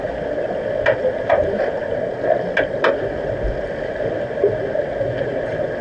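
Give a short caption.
Muffled underwater pool sound recorded by a camera on the pool floor: a steady hiss of moving water.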